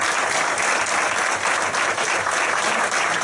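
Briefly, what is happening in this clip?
Steady applause from many people clapping, with a few voices mixed in.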